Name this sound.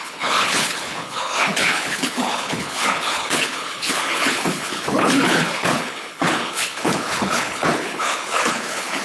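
boxing punches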